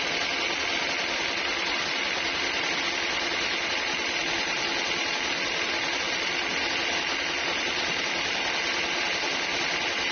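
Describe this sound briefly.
Band sawmill running steadily, its motor and blade giving a constant mechanical sound that does not change.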